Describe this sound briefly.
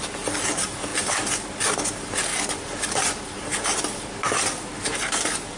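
A wooden stick scraping and knocking against the side of a metal bowl as soap batter of melted fat and lye is stirred.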